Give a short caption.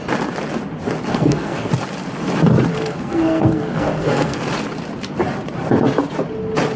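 Cardboard box flaps rustling and plastic wrap crinkling as a large plush cushion is pulled out of a shipping box, with several knocks along the way.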